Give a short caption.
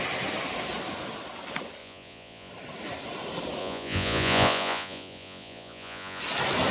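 Small sea waves washing up the beach in a steady surf.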